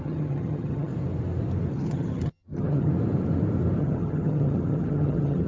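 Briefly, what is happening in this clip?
Steady rumble of a passenger jet's cabin in flight or taxi: engine and airflow noise heard from inside the cabin.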